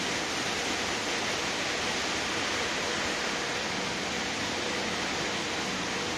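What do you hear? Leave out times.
Meyer chilli colour sorter running: a steady, loud hiss with a faint steady tone underneath.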